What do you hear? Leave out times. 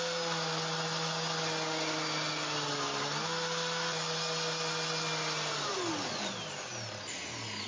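Small DC motor whining as it drives a belt-coupled 3D-printed ABS clutch with a rubber friction plate under load.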